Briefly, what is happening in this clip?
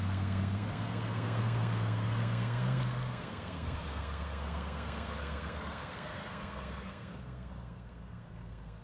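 2006 GMC W4500 box truck with its 6.0L gas V8.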